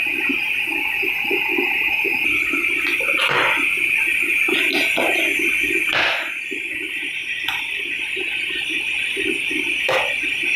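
Sugar syrup boiling in a small nonstick pan, a steady bubbling hiss, with a few sharp clinks of a steel spoon, the loudest about three and five and a half seconds in.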